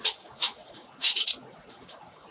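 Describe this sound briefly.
Dry scraping and clicking of corroded Canon 400D camera body parts being pulled and pried apart by hand and with a small pick, in a quick, irregular run of short sharp scrapes.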